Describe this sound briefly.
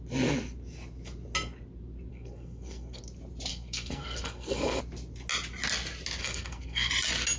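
Thin wheat noodles slurped up in several long sucks, with more slurping and chewing after them.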